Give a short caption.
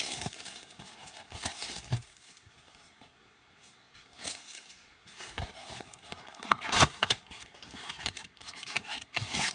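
Plastic shrink-wrap on a trading card box crinkling and tearing as it is cut and pulled off.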